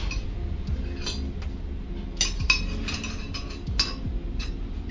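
Metal spoons and forks clinking against ceramic plates and a serving bowl as food is served and eaten, with a few scattered clinks and a closer run of them about halfway through.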